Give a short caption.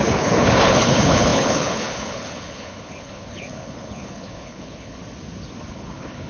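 Small ocean waves breaking and washing up a sandy beach.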